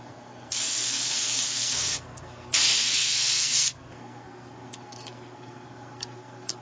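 A gravity-feed airbrush spraying: two loud bursts of hissing air, the first about a second and a half long and the second about a second long, with a short break between them.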